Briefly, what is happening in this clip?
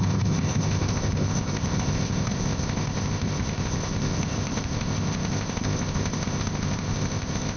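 Racing kart engines idling steadily together on the grid, with no revving.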